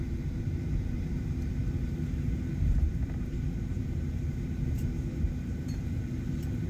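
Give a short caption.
Cabin noise of a Boeing airliner taxiing slowly: a steady low rumble from the jet engines and the rolling airframe.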